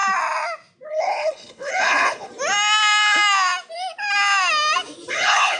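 Toddler crying hard in a string of high-pitched wails, with one long held wail in the middle, after a vaccine injection.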